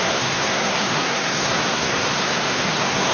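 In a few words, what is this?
stream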